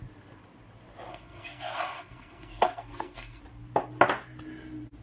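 Hands handling a tablet and its cardboard box: soft rubbing and sliding as the tablet is lifted out, then a few sharp taps and clicks about three and four seconds in. A low steady tone comes in near the end.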